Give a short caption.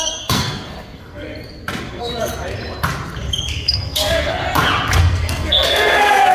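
A volleyball rally in a gym: about five sharp smacks of the ball being served, passed, set and hit, echoing in the hall.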